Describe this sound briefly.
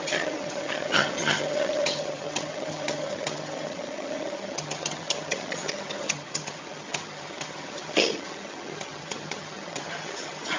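Foam-bead slime being pressed and patted flat by hand, giving irregular crackling clicks, over a steady hum.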